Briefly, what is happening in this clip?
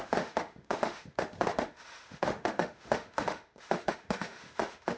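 Aerial fireworks bursting in quick, irregular succession.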